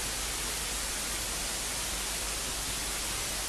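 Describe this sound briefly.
Steady, even hiss with a low hum underneath and nothing else: the noise floor of the recording.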